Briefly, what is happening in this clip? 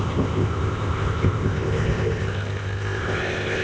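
Off-road competition buggy's engine revving hard under load while climbing out of a dirt trench, its pitch surging up and dropping back again and again.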